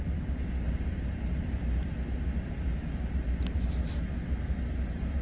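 A steady low rumble with no voices, broken by a few brief faint high sounds about two and four seconds in.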